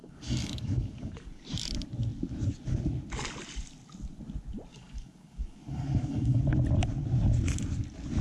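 Uneven low rumble and thumps of handling and wind on a body-worn camera's microphone while a fly rod is cast, with three short hissing swishes in the first few seconds and a couple of sharp clicks near the end.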